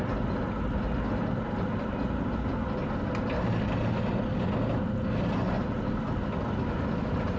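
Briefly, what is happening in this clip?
Steady running engine noise, like a motor vehicle, continuing without a break.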